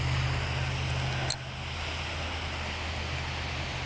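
Wind noise over a steady low hum, with a sharp click about one and a half seconds in from a baitcasting reel during a cast.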